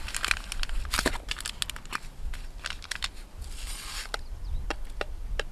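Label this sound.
plastic packaging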